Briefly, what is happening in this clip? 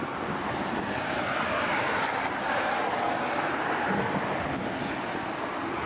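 Steady hum of city street traffic.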